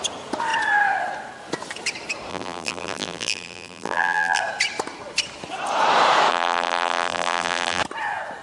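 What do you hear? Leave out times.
Tennis rallies: a sharp pop each time a racquet hits the ball, with the players' loud grunts falling in pitch on their shots.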